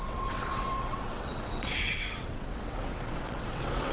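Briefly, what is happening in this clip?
Street traffic idling, with a city bus alongside.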